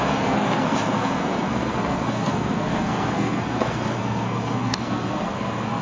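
Steady road traffic and vehicle noise, with a few faint clicks.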